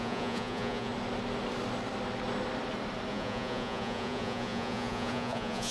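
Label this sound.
cordless drill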